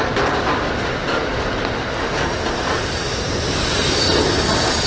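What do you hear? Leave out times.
Freight train wagons rolling past close by, their steel wheels squealing on the rails over a steady rumble.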